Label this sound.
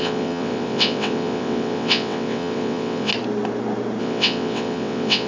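doorbell button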